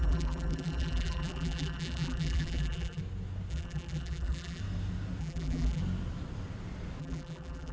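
A motor vehicle's engine running close by with a steady low hum over street traffic, dropping away about six seconds in.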